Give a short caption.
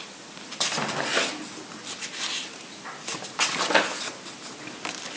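Paper pages of a large book being handled and turned, with faint rustles and flicks several times.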